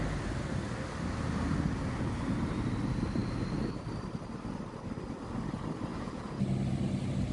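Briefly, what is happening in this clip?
Cargo barge's diesel engine running hard as the barge accelerates past through the sluice gate, with water churning along its hull.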